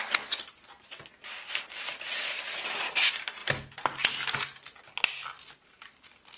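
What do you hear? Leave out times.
Plastic bag crinkling and rustling as an HO scale model freight car is handled and unpacked, with a few sharp taps among the rustle.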